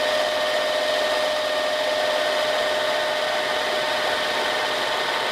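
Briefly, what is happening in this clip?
Scattered clinks and knocks of metal tooling being handled at a vertical mill's spindle.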